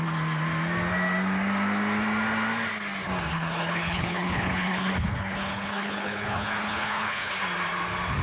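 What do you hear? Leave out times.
Rally car engine pulling hard.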